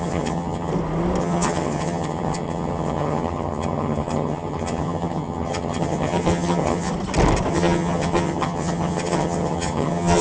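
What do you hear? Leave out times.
Comp safari car's engine heard from inside the cab, revving up and falling back again and again as it is driven hard over rough quarry tracks, with many sharp knocks and clatter from bumps and stones striking the body.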